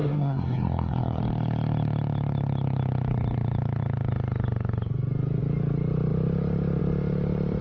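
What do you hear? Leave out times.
Honda Beat scooter's single-cylinder engine running through a cheap WRC 'mber' bucket-style aftermarket muffler: a deep exhaust drone while idling, with the revs rising and falling several times.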